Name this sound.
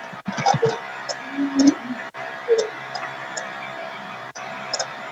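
stylus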